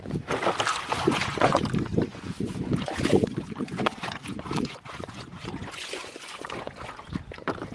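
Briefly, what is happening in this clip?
Chickens clucking.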